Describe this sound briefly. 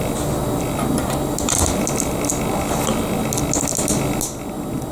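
Small hard-plastic clicks and taps of Lego minifigure parts being handled, pulled off and pressed together.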